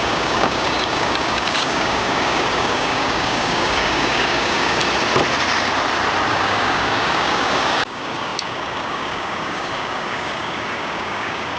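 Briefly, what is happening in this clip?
Steady running noise of vehicles or machinery mixed with indistinct voices.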